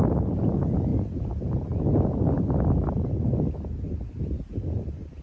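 Wind buffeting the microphone: a loud, low, rumbling rush that eases off over the last couple of seconds.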